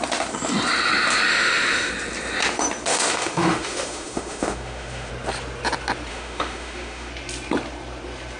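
Kitchen handling sounds while making pancake batter: a rustle as the pancake-mix box is handled, then scattered knocks and clicks of a bowl and measuring cup on the counter. A low steady hum comes in about halfway.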